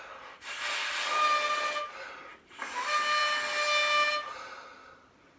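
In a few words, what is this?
harmonica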